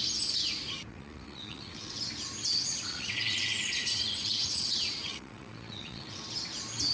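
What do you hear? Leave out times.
Birdsong.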